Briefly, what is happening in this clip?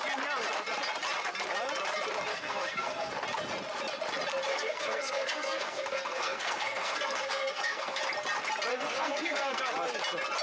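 A crowd of people shouting and calling over one another at close range.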